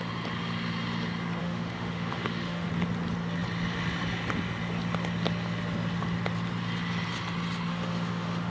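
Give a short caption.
A steady low hum under a hiss of wind on the microphone, with faint scattered ticks.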